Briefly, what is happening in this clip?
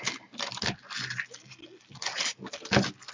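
Trading card pack wrapper being torn open and crinkled by hand, in irregular crackling bursts, with cards being handled.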